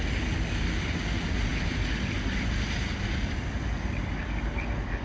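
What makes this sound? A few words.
engine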